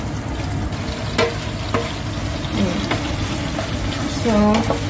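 Strips of raw chicken sizzling in hot oil in a frying pan, stirred with a wooden spatula that knocks against the pan a few times, sharpest about one and a half seconds in.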